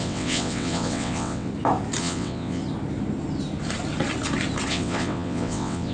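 A metal spoon stirring thick chocolate cake batter in a stainless steel bowl, scraping and clinking against the bowl in irregular strokes, with one sharper clink about one and a half seconds in.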